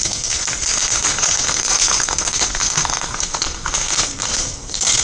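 Dense, rapid crinkling and crackling of something being handled close to the microphone, stronger about two seconds in and again near the end.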